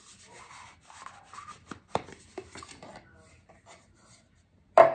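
Hands handling perfume packaging: rustling and scraping as a glass perfume bottle is taken out of its cylindrical case, with a few light clicks, then a single sharp knock about four and a half seconds in.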